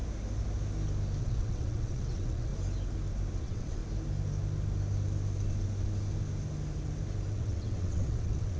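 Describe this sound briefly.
A steady low hum from an engine or motor runs evenly throughout, over a light rumble.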